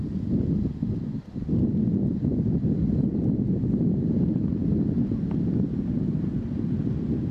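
Wind buffeting the microphone outdoors: a loud, steady low rumble that dips briefly and then holds even from about one and a half seconds in.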